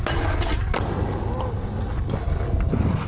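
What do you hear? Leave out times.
Skateboard wheels rolling over skatepark pavement with a steady rumble. Several sharp clacks of the board hitting the ground are spread through it.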